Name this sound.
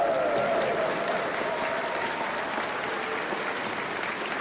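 applause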